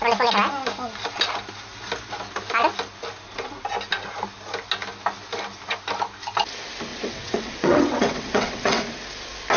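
A spatula stirring a pot of shellfish and vegetables frying in oil, with many quick scrapes and knocks against the metal pot. The food sizzles under the stirring, more steadily in the last few seconds.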